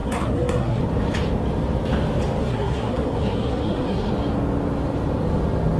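A low, steady rumbling drone with a few faint clicks over it.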